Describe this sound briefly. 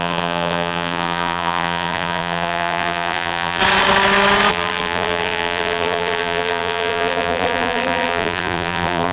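Yamaha KT100 100cc two-stroke single-cylinder kart engine with a Y-pipe exhaust at racing speed. The revs climb steadily along the straights and drop sharply several times as the kart slows for corners.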